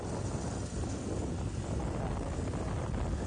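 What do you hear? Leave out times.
Wind buffeting the microphone on a moving motorcycle, with the motorcycle's engine running underneath.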